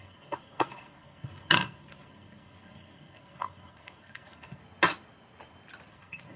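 Eating sounds: a metal spoon clinking and scraping on a ceramic plate, with mouth clicks from chewing. A handful of short sharp clicks are spread out, the loudest about one and a half and five seconds in.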